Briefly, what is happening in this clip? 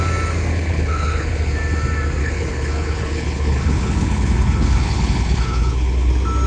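Heavy diesel engine running steadily while a tipper semi-trailer truck's hydraulic ram raises the loaded bed to dump sand.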